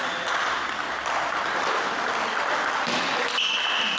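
Table tennis rally: the ball clicking off bats and table in quick, irregular succession in a reverberant sports hall, with a short high squeak near the end.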